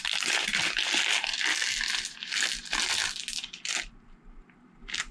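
A thin plastic zip bag crinkling in the hands as it is opened and red plastic dice are tipped out into a palm. The rustling stops about three and a half seconds in, leaving a few short clicks.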